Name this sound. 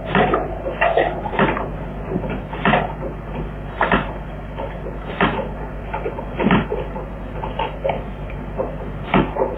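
clicks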